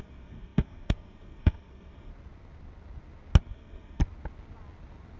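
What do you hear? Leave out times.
Gloved strikes smacking on handheld kickboxing pads: about twenty sharp slaps at an uneven pace, some in quick pairs.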